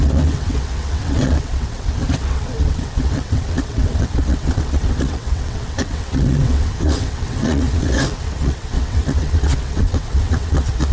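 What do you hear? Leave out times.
Flexible FA nib of a Pilot Custom 912 fountain pen scratching faintly across paper while writing, in irregular small scrapes and ticks as strokes start and stop.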